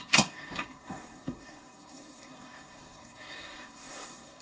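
Metal lid lifter clinking against the cast-iron lid of a Petromax FT4.5 Dutch oven, a few sharp clinks in the first second and a half. Near the end the lid comes off, and the hot stew inside is heard faintly hissing and bubbling.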